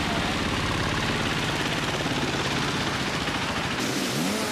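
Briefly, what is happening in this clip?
Floodwater rushing steadily across a road.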